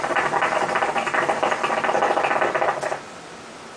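Hookah water bubbling as smoke is drawn through the hose: a rapid, steady gurgle that stops about three seconds in.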